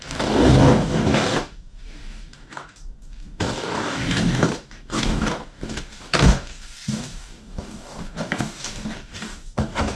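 Unboxing noise: a utility knife slicing through plastic wrap and packing tape on a cardboard box, with plastic film crinkling and cardboard scraping in rough bursts. One sharp click stands out about six and a half seconds in.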